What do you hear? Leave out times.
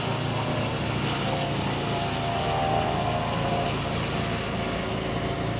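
SBR-8P-630 eight-saw cant-breaking machine running: a steady mechanical drone from its motor-driven 630 mm circular saws.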